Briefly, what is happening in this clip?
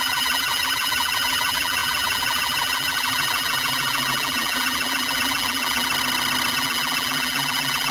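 Homemade iron-core axial flux pulse motor running, its pulsed coils giving a steady, high buzzing whine with many overtones and a fast warble, over a lower hum.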